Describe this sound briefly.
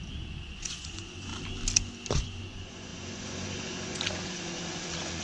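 Steady low drone of a distant engine holding a constant pitch, with a few sharp clicks.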